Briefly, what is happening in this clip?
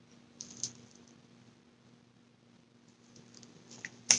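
Scattered light clicks and taps of a stir stick and small plastic mixing cups being handled over a silicone resin mold.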